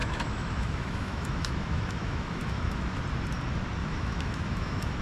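A steady low rumble and hiss of outdoor background noise, with a few light clicks near the start as chopsticks pick food from a small metal pan.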